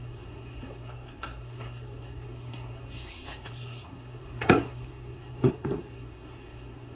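A few sharp clicks and knocks of small hard objects being handled, the loudest about halfway through and a pair of quicker ones just after, over a steady low hum.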